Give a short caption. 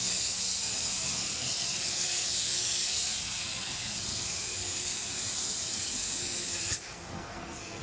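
Pneumatic cartoning machine running with a steady high whine.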